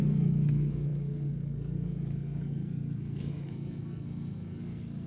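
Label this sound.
vehicle engine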